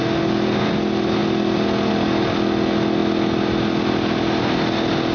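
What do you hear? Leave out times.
2015 Yamaha R1M's crossplane inline-four engine running through an Akrapovic exhaust at a steady engine speed, its pitch drifting only slightly, over a steady rushing noise.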